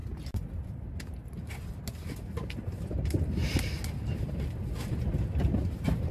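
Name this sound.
wood stove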